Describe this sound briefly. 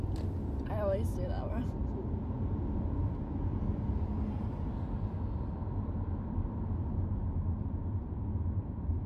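Low engine and road rumble heard inside a car's cabin.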